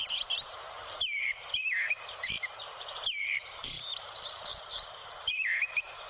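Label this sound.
thrush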